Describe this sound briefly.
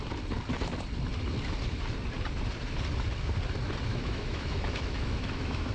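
Wind buffeting an action camera's microphone while a mountain bike rolls over a leaf-covered, muddy trail, with a steady low rumble and scattered small rattles and clicks from the bike and tyres.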